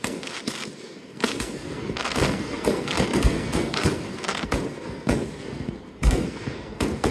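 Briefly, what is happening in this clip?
Fireworks display.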